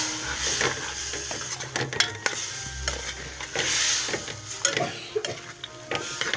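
Metal spatula stirring and tossing sliced potatoes in masala in a metal wok, scraping and clinking against the pan, with sizzling that swells twice, near the start and about three and a half seconds in.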